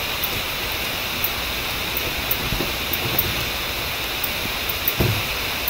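Steady low background hiss, with a soft low thump about five seconds in.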